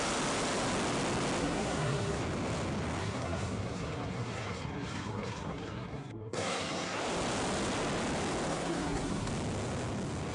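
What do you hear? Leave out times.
Rocket motor of a ballistic missile launched from a rail car.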